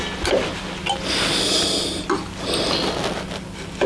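A chisel paring a small flat onto a turned wooden blank by hand: faint scraping strokes with a few light clicks, over a low steady hum.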